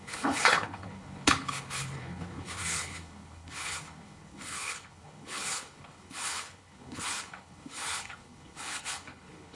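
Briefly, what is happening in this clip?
Zucchini being shredded into strands on a hand grater.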